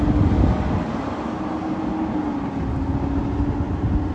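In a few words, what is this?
road traffic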